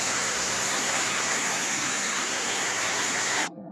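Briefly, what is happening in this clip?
Typhoon wind and heavy rain lashing trees.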